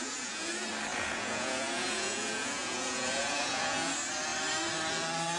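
Remote-control model motorcycles racing, their motors giving a high whine that rises and falls in pitch as they speed up and slow down, over a steady hiss.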